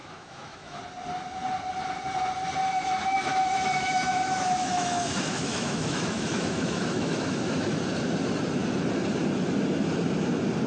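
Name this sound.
steam train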